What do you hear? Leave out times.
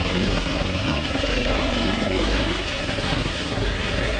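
Motorcycle engine running while riding, under a steady rushing noise.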